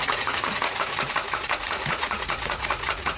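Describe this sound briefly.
Toy foam-dart blaster firing rapidly without a break.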